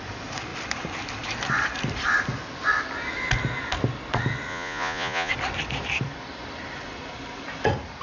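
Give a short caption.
Knife cutting a large trevally into steaks on a wooden log chopping block: a few sharp knocks of the blade striking the wood.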